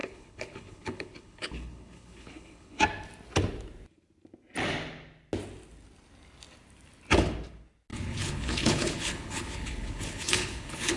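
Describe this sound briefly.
Wooden parts of an old table knocking and scraping as it is taken apart by hand. First come separate knocks.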